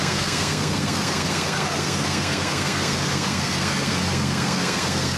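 Speedboat's Yanmar diesel engines running at speed with a steady low drone, over the rush of its surface-drive wake.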